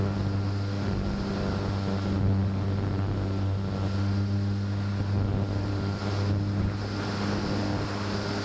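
Onboard sound of an FPV model plane in flight: its motor and propeller hum steadily while wind rushes over the camera microphone.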